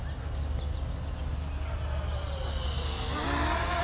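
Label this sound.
drone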